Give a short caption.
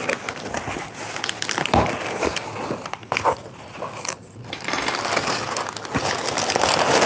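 A cardboard shipping box being opened by hand.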